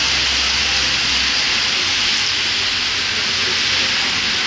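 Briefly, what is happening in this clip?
Heavy rain pouring steadily onto pavement, a loud, even hiss.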